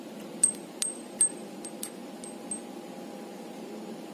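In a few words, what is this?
metal capsules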